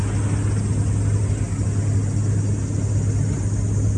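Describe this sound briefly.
Low rumble of wind on the microphone.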